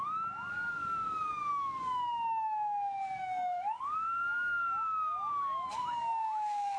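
Fire engine siren wailing: the pitch climbs quickly, then sinks slowly, about once every four seconds, with fainter, quicker sweeping tones layered over it.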